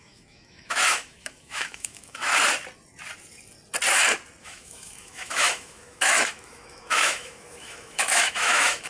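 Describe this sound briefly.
Steel shovel blades scraping across a concrete floor and digging into a pile of gravelly cement mix as it is turned by hand.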